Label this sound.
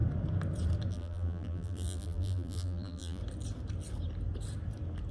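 monkey eating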